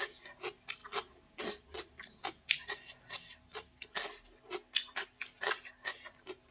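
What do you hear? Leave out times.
Close-up chewing of a crisp raw cucumber slice.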